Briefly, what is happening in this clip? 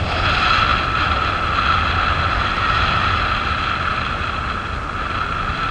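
Paragliding variometer sounding a high tone that comes and goes, the audible sign of the glider climbing in lift, over wind rushing past the microphone.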